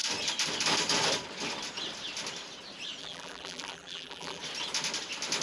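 Rabbits scuffling and scrabbling in a wire cage during breeding, in irregular bursts, louder near the start and again near the end. Faint birdsong in the background.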